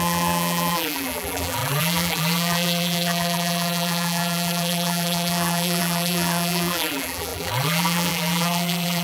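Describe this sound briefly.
STIHL two-stroke chainsaw running at high revs while cutting through a teak log.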